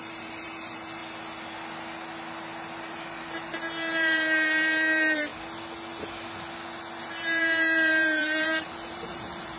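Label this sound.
rotary tool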